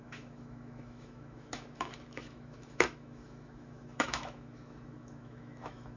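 A handful of short clacks and knocks as kitchen items are set down on a countertop: a plastic plate, lemons and a plastic lemon squeezer. The loudest is about three seconds in and a quick double knock follows about a second later, over a steady low hum.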